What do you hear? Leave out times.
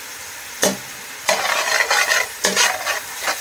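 Metal spoon scraping and clinking against a stainless steel karahi as garlic and ginger are stirred in a little hot oil, over a faint steady sizzle.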